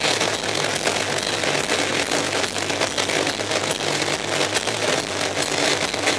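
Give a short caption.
Black metal band playing live: distorted electric guitar over fast drumming, a dense wall of sound with rapid drum hits throughout.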